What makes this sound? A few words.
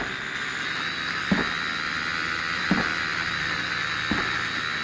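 pile driver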